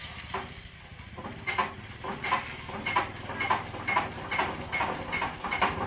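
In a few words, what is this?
diesel engine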